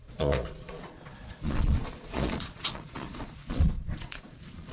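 Knocks and clanks of a small homemade wood stove's metal door and firebox, with rustling and snapping of dry twigs as kindling is pushed in. A sharp metal clank rings briefly about half a second in, and several more knocks follow.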